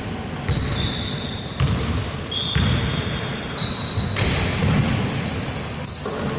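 A basketball bouncing on a hardwood gym floor, about one bounce a second, with short high squeaks of sneakers on the court.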